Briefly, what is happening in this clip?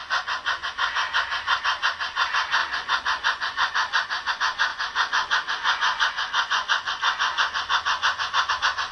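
SoundTraxx Tsunami sound decoder in a Bachmann On30 model steam locomotive playing fast, even steam chuffs through its small onboard speaker as the train runs.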